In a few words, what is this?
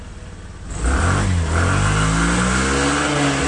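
scooter engine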